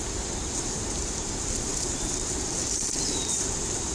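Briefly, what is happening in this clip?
Bluebird shifting and settling on its grass nest in a nest box.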